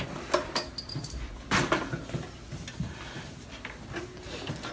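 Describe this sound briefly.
Classroom room noise during desk work: scattered, irregular taps, knocks and rustles from students working at their desks.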